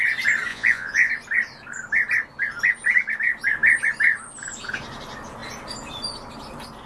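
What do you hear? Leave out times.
European bee-eaters calling.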